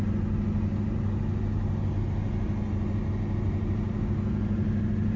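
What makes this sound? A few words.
car engine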